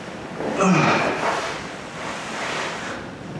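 A man's short breathy exhale or snort about half a second in, followed by fainter rustling as he shifts while lying on the floor.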